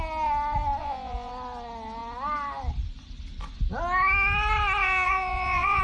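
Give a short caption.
Tabby cat meowing in two long, drawn-out calls whose pitch wavers.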